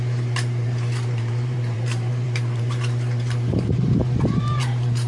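Light, scattered clicks of small plastic toy-grocery pieces being handled, over a steady low hum. About three and a half seconds in comes a brief louder cluster of knocks, ending in a short squeak.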